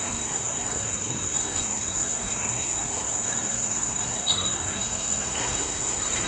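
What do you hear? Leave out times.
Steady, high-pitched insect drone of a forest insect chorus.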